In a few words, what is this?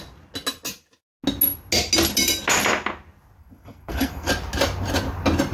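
bolt and washer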